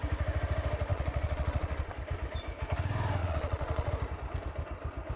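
Motorcycle engine running at low speed while the bike is ridden slowly, its exhaust giving a rapid, even thumping that swells slightly about three seconds in.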